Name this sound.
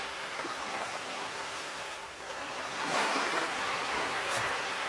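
ocean waves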